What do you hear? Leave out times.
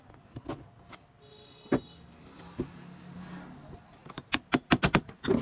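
Scattered clicks and knocks of a metal pick and hands working at the copper windings of an alternator stator.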